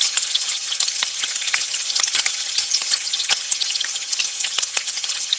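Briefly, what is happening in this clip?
Food frying in hot oil: a steady high sizzle with frequent sharp pops and crackles.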